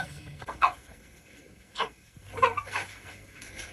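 A few faint, short, high vocal calls, several separate ones with a quick cluster about two and a half to three seconds in.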